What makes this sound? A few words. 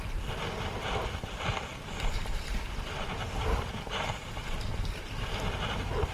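paddleboard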